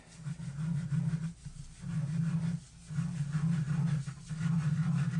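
A pen scratching across paper as ellipses are sketched in quick, repeated strokes, in several runs with short gaps between them.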